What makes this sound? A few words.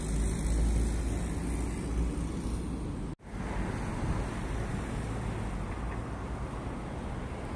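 road traffic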